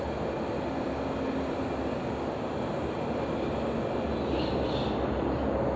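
Steady rumble of outdoor background noise, like distant traffic, with no sharp sounds.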